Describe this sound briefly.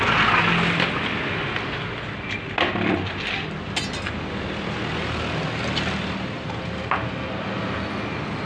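Debris being handled and pulled out of an opened concrete tomb: scraping and rustling with a few sharp clinks and knocks, over steady background noise.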